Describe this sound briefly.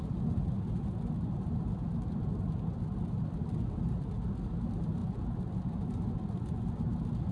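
Steady low rumble of road, tyre and wind noise heard inside the cabin of a 2022 Honda Civic Si cruising at highway speed on a rain-soaked road.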